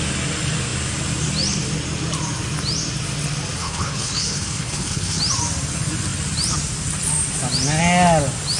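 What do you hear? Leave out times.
Outdoor ambience.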